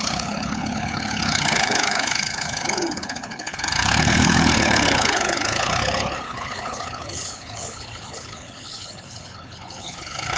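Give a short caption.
Front-loader tractor's diesel engine working under load, revving up and falling back several times as the bucket scoops and lifts.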